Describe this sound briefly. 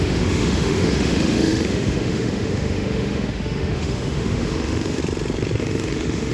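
Motorbike and scooter traffic passing close by on a bridge roadway.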